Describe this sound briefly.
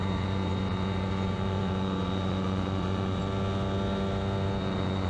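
Radio-controlled model tow plane's engine and propeller running steadily under load while towing a model glider, heard close up from the plane's own cockpit.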